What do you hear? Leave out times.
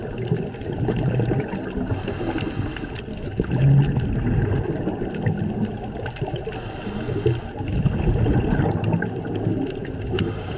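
Underwater recording: a muffled low rumble of water moving and surging, swelling and fading.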